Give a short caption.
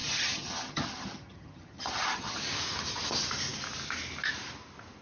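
Hands rubbing and smoothing the glossy protective sheet on a diamond painting canvas, in three stretches of rustling, with a few sharp ticks as the sheet is handled.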